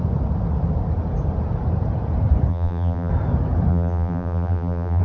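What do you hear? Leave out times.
Woodland ambience.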